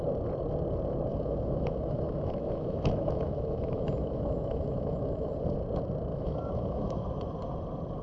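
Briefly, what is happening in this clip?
Riding noise from a bicycle: a steady rush of tyre and wind noise with scattered small rattling clicks from bumps in the pavement, and road traffic in the background.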